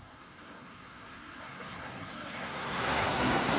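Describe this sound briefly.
Ocean surf.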